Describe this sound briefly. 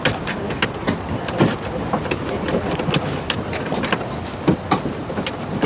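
Irregular sharp clicks and light knocks of hands working plastic clips, plugs and trim at the front of a car's open engine bay, about twenty in all.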